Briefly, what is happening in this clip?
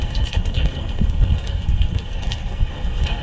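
Low, steady rumble of the homemade waste-oil burner's flame in its steel firebox.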